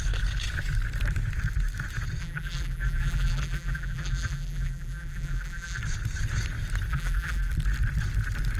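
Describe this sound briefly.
Steady low wind rumble on the microphone of a pole-held camera moving downhill with a skier, with the continuous hiss of skis sliding over snow.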